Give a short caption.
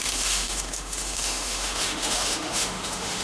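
Dry, charred corn husks crackling and tearing as they are pulled back by hand from a grilled corn cob, in irregular rustling bursts.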